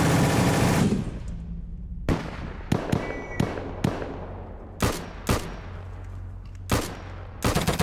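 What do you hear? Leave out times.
Automatic gunfire in short bursts and single shots.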